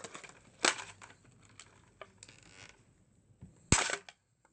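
Thin plastic packaging crinkling and crackling as Beyblade parts are pulled out of their wrapping. There are scattered rustles, and the loudest crackle comes about four seconds in.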